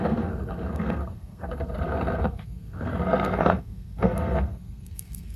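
Water and corn syrup sloshing inside a glass jar with a metal screw lid, shaken by hand in four bursts, each shorter than the one before.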